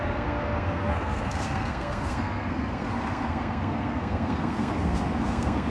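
Steady low rumbling outdoor background noise, with a few faint rustles of footsteps through dry fallen leaves and grass.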